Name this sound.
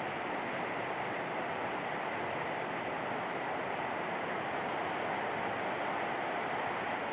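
rain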